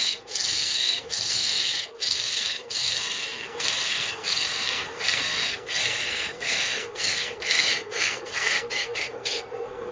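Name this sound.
wood lathe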